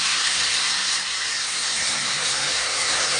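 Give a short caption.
A handheld electric power tool working fiberglass runs at full speed.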